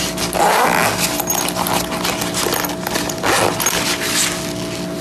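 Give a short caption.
Zipper of a fabric pencil case pulled in several short strokes, with mechanical pencils clicking and rattling against each other as they are handled in the case.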